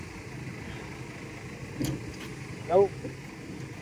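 Steady low hum of an idling engine, with one sharp click about two seconds in.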